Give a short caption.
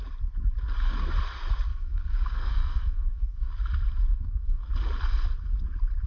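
Paddle strokes in the sea.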